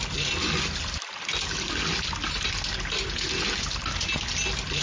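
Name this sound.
water trickle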